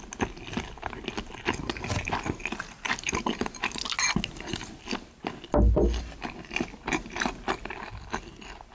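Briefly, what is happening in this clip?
Close-up eating sounds: chewing, and a metal spoon scraping and clicking against a plastic food container, with many small clicks throughout.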